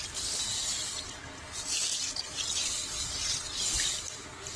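Whole green moong beans being rubbed by hand in water in a steel bowl: the water sloshes and swishes in swells, loudest at the start and again about two seconds in, softer near the end.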